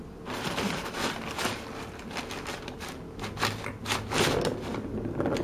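Brown kraft wrapping paper crinkling and rustling as a cat shifts and digs about in it inside a cardboard box: a quick run of short rustles that begins about half a second in.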